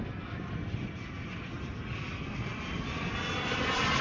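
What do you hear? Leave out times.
Wren 160K Pro turbine of a large radio-controlled model jet in flight, a steady rush that swells and fades as the jet makes passes.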